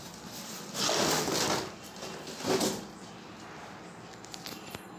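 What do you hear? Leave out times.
Cardboard firecracker gift box being handled.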